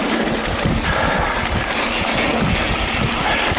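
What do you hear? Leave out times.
Wind buffeting the camera microphone of a mountain bike descending a dirt trail, with the tyres rolling over dirt and the bike rattling over bumps.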